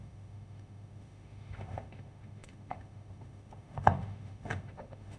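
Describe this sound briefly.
Clicks, knocks and scraping of light wooden craft parts being handled: a popsicle-stick model cart turned in the hands, its bamboo skewer axle rubbing and sliding against the wood. In the quieter last part, a couple of sharp clicks as scissors work at the skewer.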